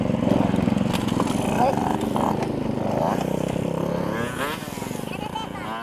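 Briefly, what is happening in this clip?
Honda Monkey-style minibike's single-cylinder engine running while being ridden, its pitch wavering up and down with the throttle.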